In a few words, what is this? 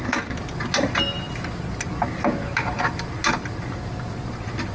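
drum brake hardware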